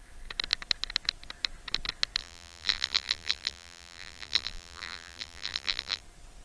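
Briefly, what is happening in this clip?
Stiff brush scrubbing a tyre and wheel rim: quick, scratchy strokes that come in uneven bursts, with a faint steady hum underneath.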